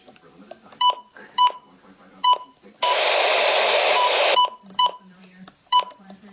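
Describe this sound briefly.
A glitching Midland WR-100 weather alert radio beeps over and over: many short, high beeps in irregular clusters, each with a click.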